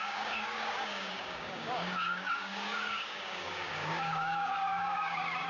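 Žiguli (VAZ/Lada) saloon's engine revving up and down as it is thrown through a cone slalom, with the tyres squealing through the turns. The squeal is strongest about one and a half seconds in and again over the last two seconds.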